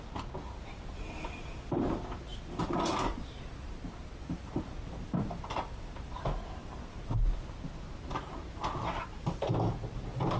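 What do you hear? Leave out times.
Scattered crackling rustles and light knocks in dry bark-chip bedding as a ball python shifts its coils and works at a mouse.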